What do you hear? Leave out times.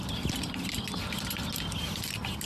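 Small irregular metallic clicks and ticks of a folding screwdriver tool turning a screw into the crank-end cap of a patio umbrella pole.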